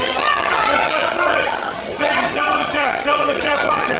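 Several voices talking and calling out at once, none clear enough to make out, in a large hall.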